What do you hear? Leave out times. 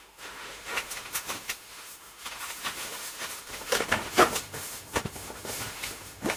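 Wood fire crackling, with irregular sharp snaps and pops.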